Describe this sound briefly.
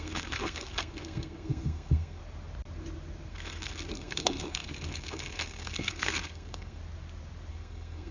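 Plastic cling film crinkling faintly as it is handled, in two stretches.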